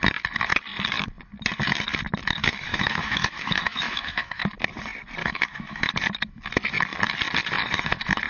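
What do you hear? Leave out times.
Tall grass brushing and scraping against a camera mounted on a moving dog's harness: a dense, irregular rustling broken by several brief dropouts.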